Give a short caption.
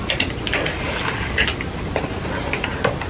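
Rotary cutter slicing fabric along a ruler on a cutting mat.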